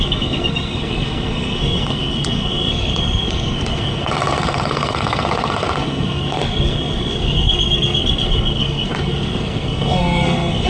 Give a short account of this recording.
Sand Island ... Midway Atoll ... laysan albatross dancing ... Sony ECM 959 stereo one point mic to Sony Minidisk ... background noise ...